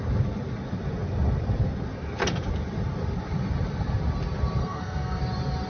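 Steady low rumble of a 2004 Ford Everest on the move, heard inside the cabin: engine and tyres on a concrete road. A single sharp click comes about two seconds in.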